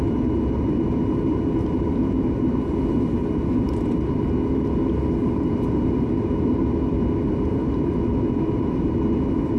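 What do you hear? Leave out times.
Airliner cabin noise on the ground: the jet engines running at idle, a steady rumble with a constant hum. A few faint clicks sound over it.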